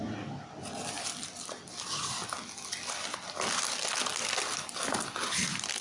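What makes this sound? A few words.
plastic bag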